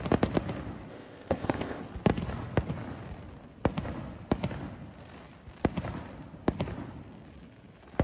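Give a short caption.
Fireworks show.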